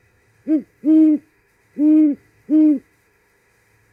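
Male great horned owl hooting a four-note phrase: a short first hoot, then three longer ones, each low and slightly rising then falling in pitch.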